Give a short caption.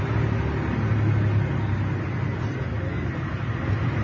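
Scania K380 coach's DC12 06 in-line six-cylinder diesel engine (380 hp) running, a steady low drone throughout.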